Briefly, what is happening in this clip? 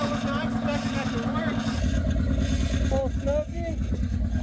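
The 2006 Honda Pilot's J35 V6 being cranked over by the starter in long stretches, with short pauses between attempts, turning over without catching. Typical of a no-start for which a failing fuel pump is suspected.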